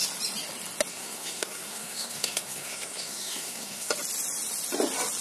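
Egg-topped tomato slices sizzling in very little oil in a blackened iron wok, with a metal spatula clicking and scraping against the pan a few times as the slices are lifted out.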